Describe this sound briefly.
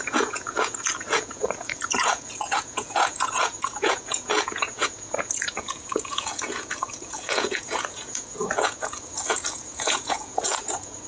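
Close-up chewing and crunching of a mouthful of crispy fried chicken (ayam geprek) with rice and chili sambal.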